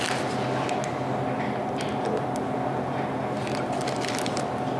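Light crinkling and clicking of clear plastic food-service gloves and a paper piping cone being handled, in two short clusters, just after the start and again about three and a half seconds in, over a steady room hum.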